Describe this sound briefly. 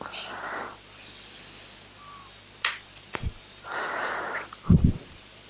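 Mostly quiet room with a few faint, sharp computer-mouse clicks and soft breathy noises.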